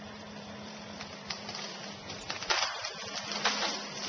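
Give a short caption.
A felled tree coming down.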